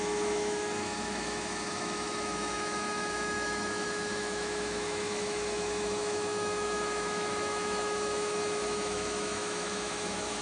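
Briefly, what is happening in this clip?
Five-axis CNC router spindle milling white foam: a steady machine run with a held whine over the even rush of the cut, swelling slightly now and then as the head moves along the part.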